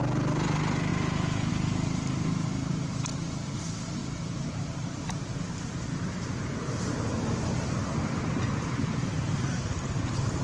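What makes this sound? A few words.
vehicle engine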